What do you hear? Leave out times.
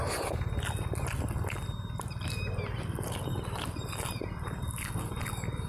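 Fingers breaking up and pinching food on a clay plate: a run of small crackles and soft clicks.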